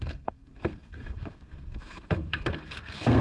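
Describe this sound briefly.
Scattered knocks and thumps on a boat as a caught peacock bass is handled for measuring.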